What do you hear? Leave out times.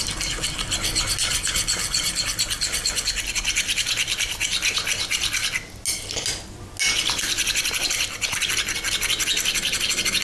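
Metal spoon briskly whisking a thick mayonnaise and olive oil mixture in a small bowl, a fast run of scraping clicks against the bowl as the mixture is beaten smooth and creamy.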